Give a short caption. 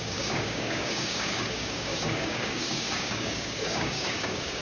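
Rotary premade-pouch packing machine running in production, a continuous mechanical clatter with a regular, evenly spaced beat as the turntable indexes the bags from station to station.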